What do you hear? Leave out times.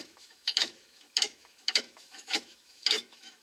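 Hand ratchet wrench clicking in quick, even runs as a nut is worked loose, the runs broken by pauses.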